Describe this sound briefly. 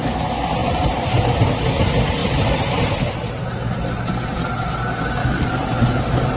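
Marx 999 O-27 toy steam train set running on three-rail tinplate track: a steady electric-motor hum with the noise of the wheels on the rails.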